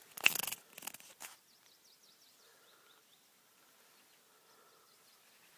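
A short cluster of rustles and knocks in the first second and a half, then quiet open-air ambience with faint bird chirps.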